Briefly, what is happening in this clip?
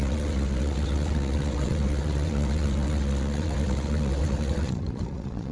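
A small boat's motor running steadily underway.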